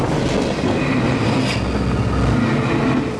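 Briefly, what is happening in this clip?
Freight cars of a manifest train rolling directly overhead: a steady rumble of steel wheels on rail, with repeated clicks as the wheels pass over the joints.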